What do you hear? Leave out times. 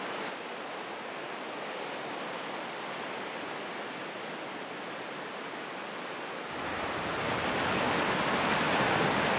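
Waves washing onto a rocky shore, a steady rush of surf.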